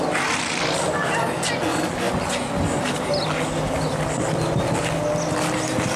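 Horse's hoofbeats cantering on a sand arena, with a few sharper thuds near the end as it reaches the fence.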